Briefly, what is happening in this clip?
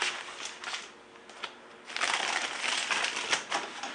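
Bubble wrap packing being handled and unwrapped, crinkling in several louder bursts with short pauses between.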